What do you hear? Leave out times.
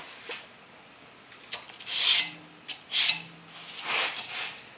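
Sandpaper hand-sanding a steel knife blade forged from a railroad spike.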